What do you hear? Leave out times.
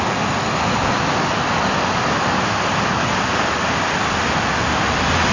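Sea surf breaking and washing up the beach: a steady rushing noise that swells and eases gently.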